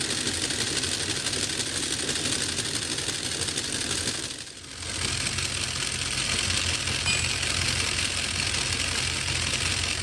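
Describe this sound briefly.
Lego Technic V10 engine model turned by a single Power Functions M motor: plastic pistons, crankshaft and gears clattering in a fast, steady rattle.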